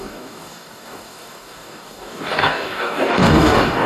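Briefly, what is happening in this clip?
Thunderstorm: rain falling steadily with two loud rolls of thunder.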